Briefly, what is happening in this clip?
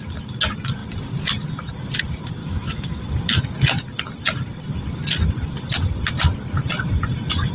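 Frying in a small pan over a wood fire.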